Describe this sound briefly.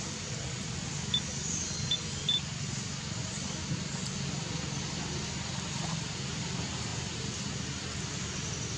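Steady low outdoor rumble of background noise.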